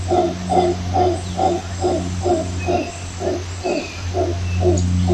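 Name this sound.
howler monkey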